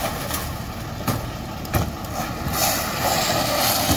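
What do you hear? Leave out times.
Freightliner M2 garbage truck's diesel engine idling, with several sharp knocks as a litter bin is tipped into the Heil rear loader's hopper.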